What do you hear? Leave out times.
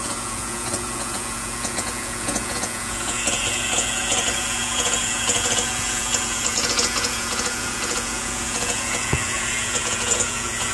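A glass-turntable optical inspection machine for small screws running.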